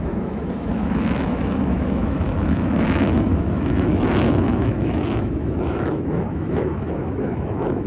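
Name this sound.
airplane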